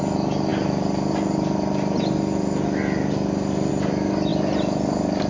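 Steady low drone of a boat engine running, with birds chirping briefly several times over it.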